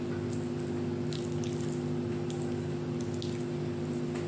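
Soft, scattered clicks and squishes of a metal spoon scooping shredded chicken asado filling into siopao dough, over a steady low hum.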